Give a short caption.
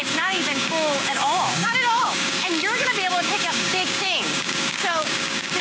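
Bissell Garage Pro wet/dry vacuum with a 12-amp motor running, its hose nozzle sucking up screws and sawdust from a wooden workbench.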